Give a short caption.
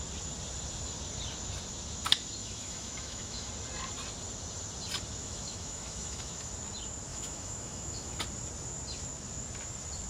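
Crickets trilling in a continuous high-pitched drone over a low, even background rumble.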